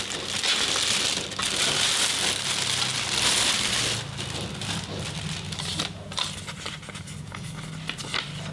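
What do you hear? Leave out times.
Thin clear plastic bag crinkling and rustling as it is pulled open and worked off the monitor's round metal stand base.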